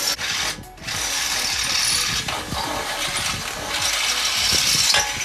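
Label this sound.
cordless drill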